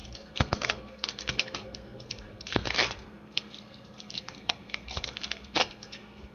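Packaging of a new lip crayon being opened and handled: irregular small clicks and crackles, with a denser burst about two and a half seconds in.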